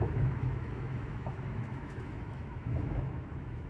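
Steady low rumble of a 2013 Chevrolet Impala on the move, heard from inside the cabin: engine, road and tyre noise as the car slows for a turn. A few faint short chirps sound over it, near the start, about one and a half seconds in and about three seconds in.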